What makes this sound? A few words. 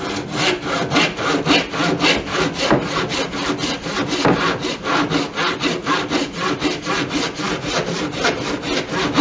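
handsaw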